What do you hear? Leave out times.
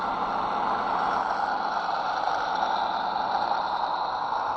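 Radio-controlled Mercedes-Benz three-axle tipper truck driving past on a dirt track.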